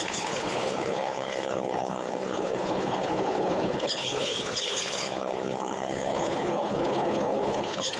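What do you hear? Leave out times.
Car and motorcycle engines running continuously as they circle the vertical wooden wall of a well-of-death pit, several engines overlapping, their pitch rising and falling over and over as they lap.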